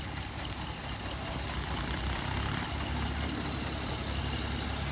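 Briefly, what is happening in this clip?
Vintage tractor engines running at low speed as tractors drive past one after another on a dirt track.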